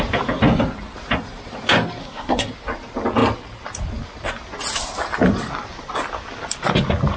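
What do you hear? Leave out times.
Scattered clicks, clunks and knocks of a car boot lid being opened and a plastic storage crate being handled and its lid unclipped.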